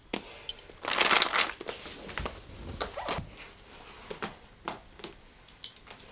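Clothing rustling as a person moves and adjusts her cardigan, loudest about a second in, with a scatter of light clicks and soft knocks.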